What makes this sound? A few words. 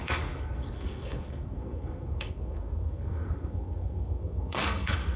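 compound bow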